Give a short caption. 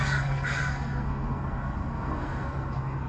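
Crow cawing.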